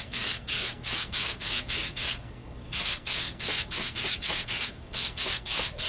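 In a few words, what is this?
spray gun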